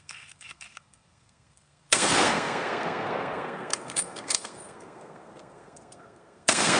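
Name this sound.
rifle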